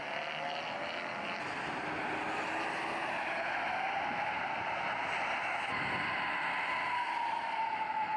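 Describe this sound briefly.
Cars accelerating away one after another, their engines revving up and dropping back at each gear change, over tyre and road noise.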